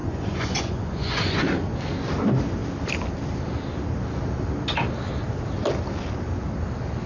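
Close kissing: a few soft, short lip smacks and breaths, with the rustle of clothes and bedding as the two embrace, over a low room hiss.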